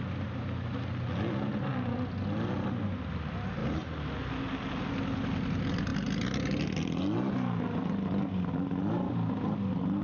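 1956 Porsche 550 Spyder's 1500 cc four-cam flat-four engine running as the car drives past at low speed, its pitch rising and falling several times with the throttle. It is harshest as the car passes close, about five and a half to six and a half seconds in.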